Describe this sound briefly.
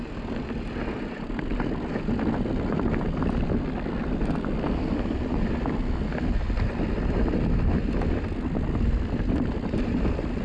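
Mountain bike rolling down a dry dirt singletrack: steady tyre noise on the dirt with many small clicks and rattles from the bike and trail, and wind on the microphone.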